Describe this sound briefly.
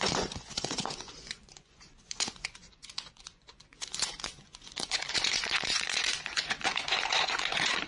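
A foil wrapper crinkling and tearing as it is peeled off a plastic surprise-egg lollipop, in repeated bursts of crackly rustling.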